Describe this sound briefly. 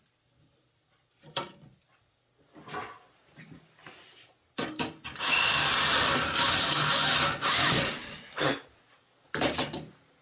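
Hammer striking the steel rim of a clamped tractor final-drive backer plate in sharp metallic taps: a quick run of about five.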